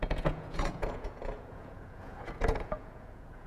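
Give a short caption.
Irregular clicks and clinks of small laboratory items being picked up and set down on a table and glass plate.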